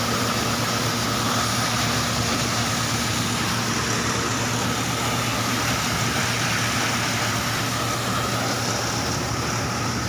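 Tractor-driven maize thresher running under load while shelling maize, its tractor engine, threshing drum and blower together making a loud, steady drone with a higher hum running through it.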